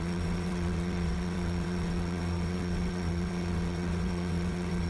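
Boat engine running steadily under way: a constant drone with a slow low throb, over the rush of water from the wake.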